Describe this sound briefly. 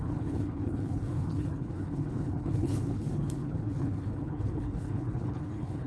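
Steady road and tyre rumble of a car driving along, heard from inside the cabin, with a few faint light ticks.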